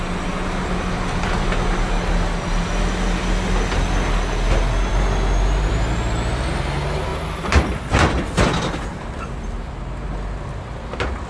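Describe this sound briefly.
Road traffic driving over a railway level crossing: cars and heavy trucks rolling across.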